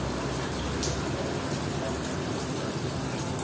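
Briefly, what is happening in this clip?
Water running steadily from a stone fountain, a continuous splashing rush.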